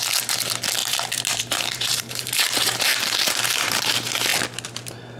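The foil wrapper of a 2011 Donruss Elite football card pack being torn open and crumpled by hand, a dense crinkling that stops near the end.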